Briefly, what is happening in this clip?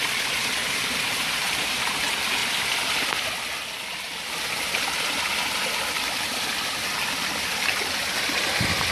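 Small mountain stream running over rocks and splashing down little cascades into a pool: a steady rush of water.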